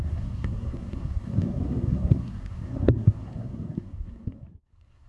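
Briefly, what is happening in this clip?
Muffled underwater noise picked up by a small point-and-shoot camera sealed in a soft waterproof bag while snorkeling.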